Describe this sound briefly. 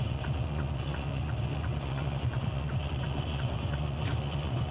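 Mercedes-Benz Actros truck cruising on the motorway, heard from inside the cab: a steady low engine drone with tyre and road noise.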